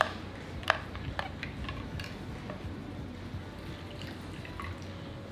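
Metal spoon clinking lightly against a tall drinking glass, a few irregular sharp clinks loudest in the first second, then softer ticks and drips as lemon juice is pressed into the glass with a metal hand squeezer.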